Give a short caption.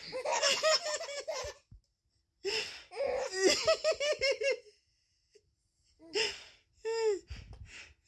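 Baby laughing and squealing in several high-pitched bursts with short pauses between them.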